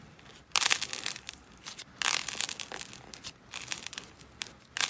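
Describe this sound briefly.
Hands squeezing and kneading slime, with rapid crackling and popping as it is pressed.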